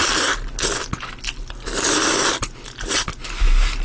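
Close-miked eating of cream-sauce tteokbokki: a loud hissing slurp as a strand of rice cake is drawn in at the start, a second similar noisy mouth sound about two seconds in, and chewing with small mouth clicks between.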